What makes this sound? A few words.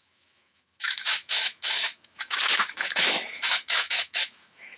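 spray can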